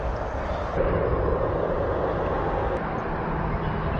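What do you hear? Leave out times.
Steady outdoor background rumble and hiss.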